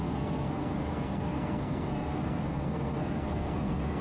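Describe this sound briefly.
Steady drone of a moving city bus heard from inside the cabin: drivetrain hum and road rumble, with a few faint clicks of rattling fittings.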